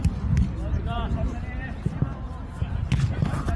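A jokgu ball being kicked and bouncing during a rally: about six sharp thuds, the loudest near the end. A player's short call comes in between them.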